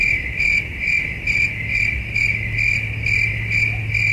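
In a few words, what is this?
insect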